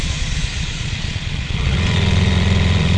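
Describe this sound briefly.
Touring motorcycle's engine running at road speed with wind noise.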